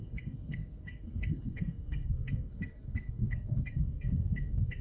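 A car's turn-signal flasher ticking steadily, about three clicks a second, over a low, uneven rumble.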